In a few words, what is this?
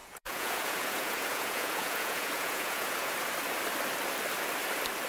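stream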